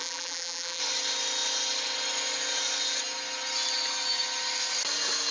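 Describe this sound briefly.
Bandsaw running with a steady hum and cutting along a curved line through a pine board. The hum and cutting noise shift slightly several times as the board is fed.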